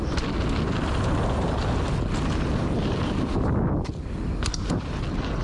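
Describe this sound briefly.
Mountain bike ridden fast down a dirt trail: heavy wind buffeting on the action camera's microphone over the rumble of tyres on the ground, with sharp clicks and rattles from the bike over bumps.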